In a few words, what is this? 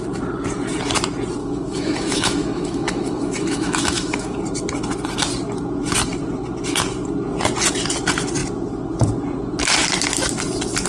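booster pack wrapper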